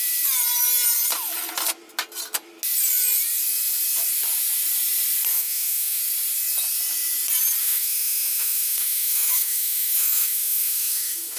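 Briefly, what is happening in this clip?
Bosch angle grinder with a thin cut-off disc cutting sheet steel.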